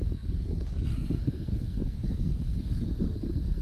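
Steady low background rumble with no clear pitch or rhythm.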